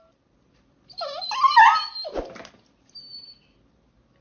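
Yellow Labrador retriever giving a drawn-out whining call that wavers up and down in pitch, starting about a second in, followed by a brief faint high squeak.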